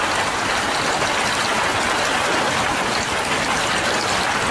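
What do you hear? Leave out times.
Steady rain falling as a hiss of patter and trickling water.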